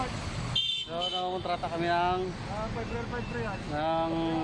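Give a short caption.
People talking at close range over the low, steady rumble of an idling car engine and street traffic.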